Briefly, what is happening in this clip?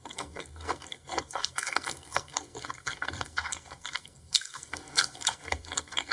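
Close-miked eating of seafood: wet, sticky chewing with a dense run of small clicks and crackles, and a couple of brief louder wet, hissy stretches.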